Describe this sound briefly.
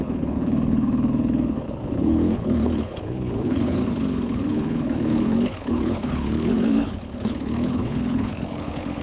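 Dirt bike engine running hard, its revs rising and falling over and over as it picks its way up a rocky trail.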